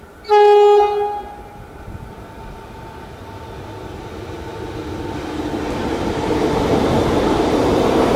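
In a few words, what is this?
train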